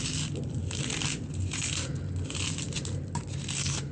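Dry onion skin crackling and tearing as an onion is peeled by hand, in a run of short crinkly bursts about every half second, with one sharp click a little past three seconds in.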